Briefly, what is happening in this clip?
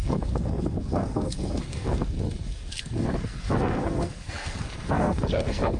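Wind buffeting the microphone in a steady low rumble, with irregular rustling and knocking from the camera rubbing against clothing and gear.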